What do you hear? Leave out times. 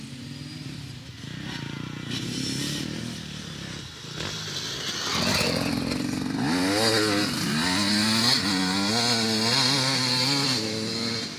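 Motocross dirt bike engines revving up and dropping back over and over as they ride the track, the pitch climbing and falling with each run through the gears.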